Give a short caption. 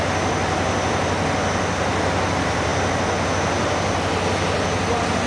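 Double twist bunching machine (AYMAK DTB-1000) running at speed, its rotor spinning fast: a loud, steady whirring hum with a faint constant high whine, unchanging throughout.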